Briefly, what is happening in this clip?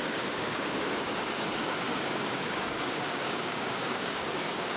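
Running stream water: a steady, unbroken rush of flowing water, loud and close.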